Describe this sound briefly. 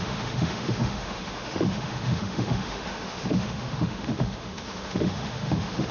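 Heavy rain drumming on a car's roof and windshield, heard from inside the cabin: a steady hiss with a dense, irregular patter of low thuds from large drops.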